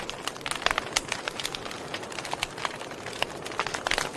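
Wood fire in a fireplace crackling: irregular sharp pops and snaps over a soft hiss, with a denser run of snaps about four seconds in.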